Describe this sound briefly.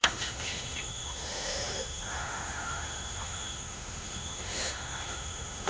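Insects chirring steadily in grassland, a high-pitched drone with two tones, broken by a few brief soft rustles.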